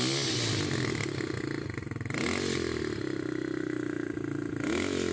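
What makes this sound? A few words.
dirt bike engine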